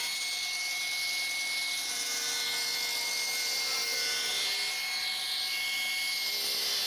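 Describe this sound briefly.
Sliding table saw running with a steady high whine.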